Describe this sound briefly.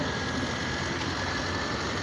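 Steady hum of an idling motor-vehicle engine over outdoor street noise.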